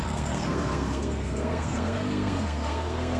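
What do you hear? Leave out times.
ATV engine revving.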